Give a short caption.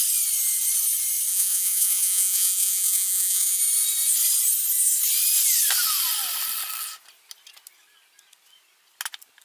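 Electric angle grinder with a cut-off disc cutting metal, a loud grinding hiss over a whining motor.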